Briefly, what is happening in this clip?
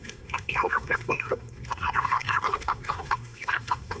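Domestic hens clucking softly and pecking cracked corn from an open hand.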